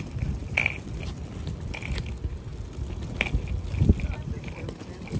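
Wheels of a rolling suitcase rumbling steadily over a concrete path, with a few sharp clicks along the way.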